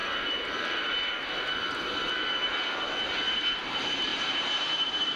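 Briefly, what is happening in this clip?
Airbus A320 jet engines at takeoff thrust during the takeoff roll and rotation.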